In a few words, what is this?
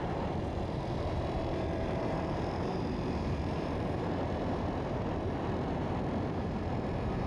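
scooter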